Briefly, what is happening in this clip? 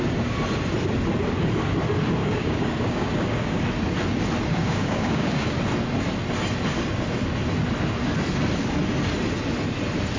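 Double-stack intermodal container train rolling steadily past, a loud, even rumble of steel wheels on rail with scattered clacks as the wheels pass over the rail joints.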